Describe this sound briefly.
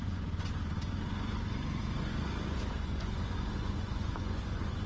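Bajaj Pulsar NS200's single-cylinder engine running steadily while being ridden, with a continuous hiss of road and wind noise.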